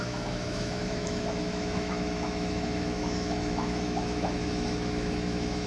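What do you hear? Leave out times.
Steady low hum of running aquarium equipment, with a faint bubbling of water.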